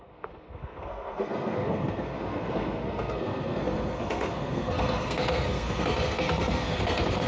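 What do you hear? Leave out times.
JR Shikoku 8000 series electric limited express train passing at speed, its wheels clicking over the rail joints.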